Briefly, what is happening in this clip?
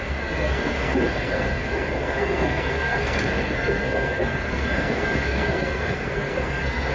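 NR class diesel-electric locomotive passing close by.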